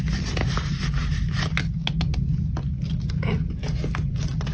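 Paper bills and a clear plastic binder pocket rustling and crinkling as they are handled, a scatter of short clicks and rustles, thickest around the middle. Under it runs a steady low hum.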